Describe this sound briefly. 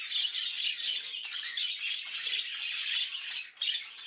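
A flock of budgerigars chattering without pause: a dense, high-pitched mix of chirps, warbles and squawks.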